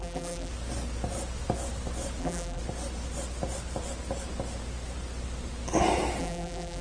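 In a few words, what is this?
pencil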